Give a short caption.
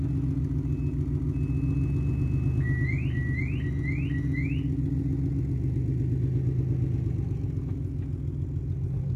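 Turbo-converted Mitsubishi FTO engine idling.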